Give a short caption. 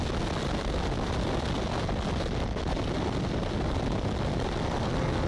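Ducati ST4S's 996 cc L-twin engine running under way, largely buried under heavy wind noise on the microphone.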